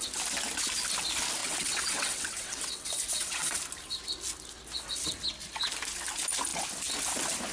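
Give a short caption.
Water sloshing and splashing in a plastic kiddie pool as several dogs wade, drink and move about in it, in uneven bouts of crackling splashes.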